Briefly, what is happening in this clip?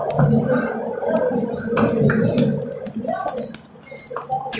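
Thin stream of tap water splashing onto a bathing cockatiel's feathers and the wet bench, with many irregular light clicks of splashing drops.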